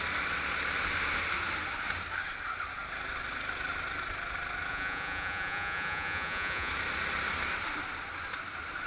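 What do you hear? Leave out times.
Go-kart engine running at speed as the kart laps the track, its pitch falling and rising again and again through the bends, over a steady low rumble.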